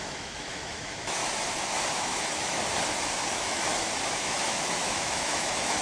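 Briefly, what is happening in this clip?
Waterfall.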